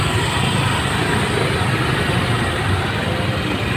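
Motorcycle engine running at low speed in dense, slow-moving traffic, a steady low drone with the noise of surrounding cars and scooters.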